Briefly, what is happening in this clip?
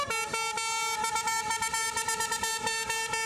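A tour bus's Basuri telolet multi-tone horn playing a quick tune, several horn tones sounding together and stepping from note to note in rapid succession.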